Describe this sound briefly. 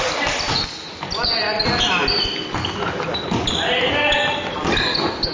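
Basketballs bouncing and players' feet on a wooden gym floor, echoing in a large hall.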